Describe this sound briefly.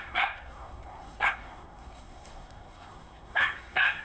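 Dog barking in two bouts.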